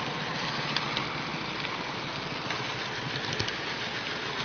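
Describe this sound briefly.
HO-scale model train running along the track.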